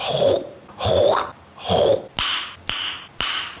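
A man coughs three times, each cough lasting about half a second. Three sharp clicks follow, about half a second apart.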